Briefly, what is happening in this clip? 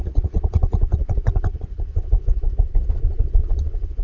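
Fluffy pom-pom brush and makeup brush swept rapidly over a microphone grille close up, a dense rustling scratch with a heavy low rumble.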